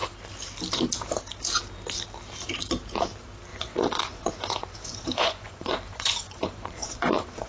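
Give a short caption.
Close-up biting and chewing of soaked gray clay.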